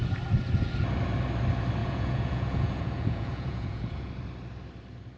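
FIAT 1380DT tractor's diesel engine running steadily, fading out toward the end.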